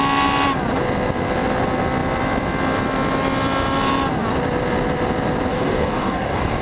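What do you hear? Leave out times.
Motorcycle engine running under way, heard from a camera mounted on the bike, over a steady rush of noise.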